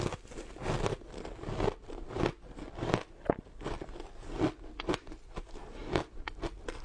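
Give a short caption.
Crunching of frozen shaved ice being bitten and chewed, a dense run of sharp, irregular crunches with no pause.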